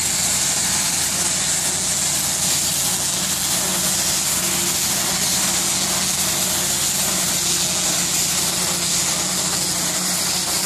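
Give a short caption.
A heavy engine running steadily with a low, even hum, under a loud constant hiss.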